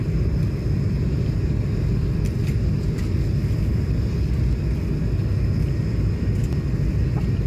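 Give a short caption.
Steady low roar in the economy cabin of an Airbus A220-300 in flight, from airflow and its Pratt & Whitney PW1500G geared turbofan engines, heard from a window seat as the descent begins.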